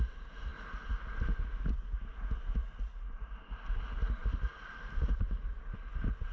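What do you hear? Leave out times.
Wind buffeting an action camera's microphone as a skier descends, with the hiss of skis sliding over packed snow.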